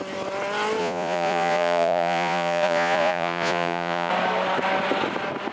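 Mini WRC rally car's turbocharged four-cylinder engine pulling hard on a loose, muddy stage, its note stepping down in pitch a couple of times as it changes gear.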